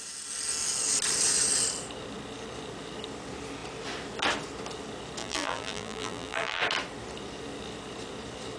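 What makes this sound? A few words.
DC motor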